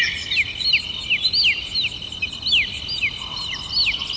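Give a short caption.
Nature recording of many birds chirping in short, quick downward-sliding calls over a steady insect drone of crickets.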